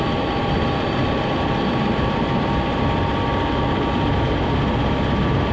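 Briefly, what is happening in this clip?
Kubota M6060 tractor's diesel engine running steadily under load while pushing snow with a front blade.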